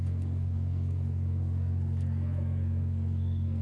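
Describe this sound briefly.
Steady deep drone of a naval patrol vessel's engines and machinery heard on deck: a low hum on a few fixed pitches that holds unchanged.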